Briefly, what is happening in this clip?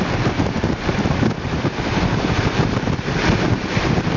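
2012 Mini Cooper S's turbocharged 1.6-litre four-cylinder engine running hard on a track lap, heard from inside the cabin under a heavy, steady rush of wind and road noise.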